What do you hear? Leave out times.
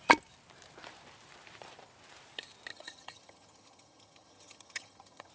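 Green wood being shaped by hand.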